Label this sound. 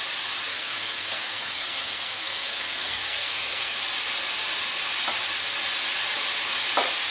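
frying pan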